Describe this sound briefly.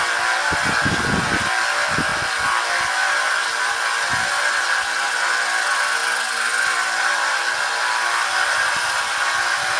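A 1x30 belt grinder running with a 2,000-grit belt while a sword edge is held against it for sharpening: a steady whir with a constant high whine, unchanging throughout.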